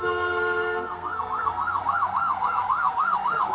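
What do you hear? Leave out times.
Fire truck sirens.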